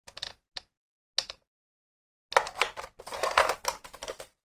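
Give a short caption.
Hard plastic DX Genesis Driver toy belt being handled and turned over in the hands.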